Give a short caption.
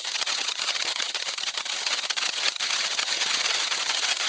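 World Class Golden Flower ground fountain firework burning.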